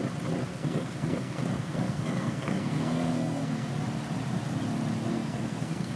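Arctic Cat Mud Pro 1000 ATV's V-twin engine running under throttle while the machine is almost submerged in a river, over the sound of churning, splashing water. The engine note steadies and rises a little for a few seconds midway through.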